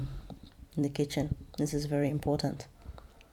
Kinderbetreuung of AfricanTide - Chinelos goat-meat pepper soup...
...you wanted to know the secrets of the entire recipe ...?